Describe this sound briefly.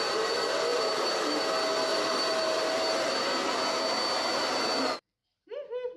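Household vacuum cleaner running steadily with a high whine.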